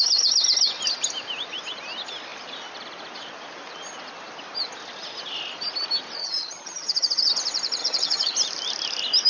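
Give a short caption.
Birdsong: small birds singing rapid trills and chirps over a steady background hiss.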